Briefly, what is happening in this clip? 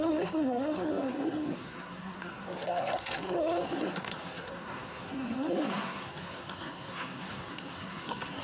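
A domestic cat growling in low, wavering moans while she eats.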